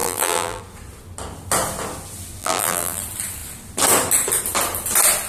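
A small table-tennis ball bouncing on a tiled floor and being hit with a toy plastic paddle: a string of sharp, irregularly spaced ticks, the loudest in the second half.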